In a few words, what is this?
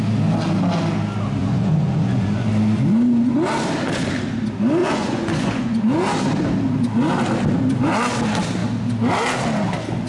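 car exhaust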